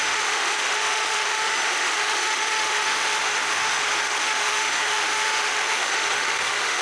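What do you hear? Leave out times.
Electric motor and propeller of an FPV RC plane in cruising flight, a steady hum over a constant hiss.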